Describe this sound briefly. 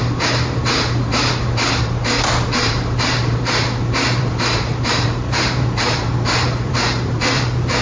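Kapalabhati pranayama breathing.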